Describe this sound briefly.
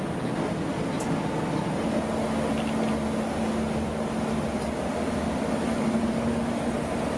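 Cabin noise inside a Mercedes-Benz OH 1626 coach cruising on the highway: a steady engine drone over tyre and road rumble.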